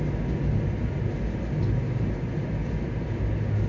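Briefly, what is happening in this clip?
Toronto TTC streetcar running on its rails, heard from inside the car.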